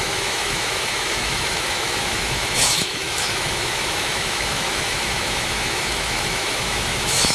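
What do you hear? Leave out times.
Table saw running steadily, its blade cutting the corners off small wooden blocks fed through a jig.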